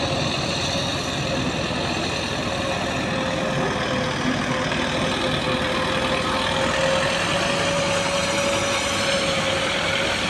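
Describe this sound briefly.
Heavy diesel engines running steadily, from a Hyundai wheeled excavator working the sand pile and a farm tractor standing beside it, with a held tone that shifts a little in pitch.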